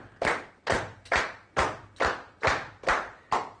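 Hands clapping a bar of steady eighth notes in time, about nine even claps at a little over two a second, right after a spoken count-in.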